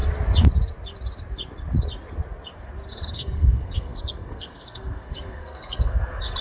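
Small birds chirping over and over in short, high notes, with bursts of low rumble such as wind on the microphone.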